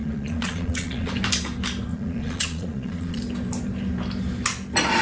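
Wet chewing and lip-smacking of people eating tteokbokki: small irregular clicks, a few a second, over a low steady hum, with a brief louder noise near the end.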